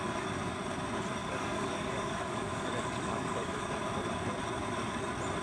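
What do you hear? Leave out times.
Used-oil stove burner alight, giving a steady, unbroken rushing noise throughout.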